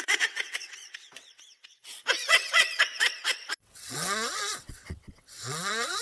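Laughter: a quick run of short, bouncing bursts, then two longer, drawn-out wavering laughs.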